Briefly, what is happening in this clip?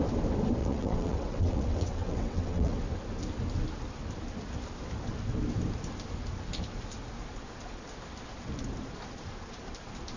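Steady rain with a long roll of thunder.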